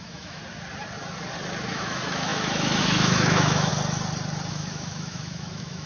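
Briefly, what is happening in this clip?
A motor vehicle passing by.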